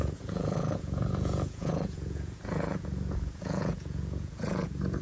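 Domestic cat purring faintly: a low rumble that swells and fades in pulses about once a second.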